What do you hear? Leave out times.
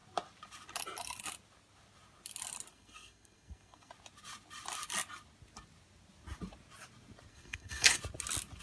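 Hands rubbing and pressing a thin black plastic terrain base against a polystyrene board while fixing it with double-sided tape: irregular bursts of scratchy rubbing, crinkling and scraping with short pauses between, and a few dull knocks.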